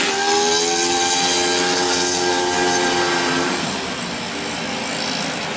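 Several racing 131cc automatic scooters going by at high revs. The pitch drops sharply as one passes, a held engine note fades out about three and a half seconds in, and a noisier mix of the following scooters' engines continues.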